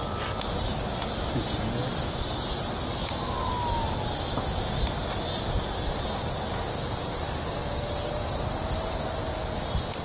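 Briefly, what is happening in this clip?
RC model airplane's motor and propeller whining overhead.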